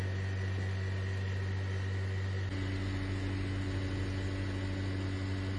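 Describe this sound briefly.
Steady low mechanical hum, like a fan or motor running.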